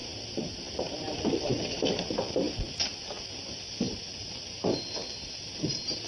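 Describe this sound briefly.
Steady hiss from an old film soundtrack with scattered soft knocks and rustles, irregular and unevenly spaced, as a bottle and small glasses are handled.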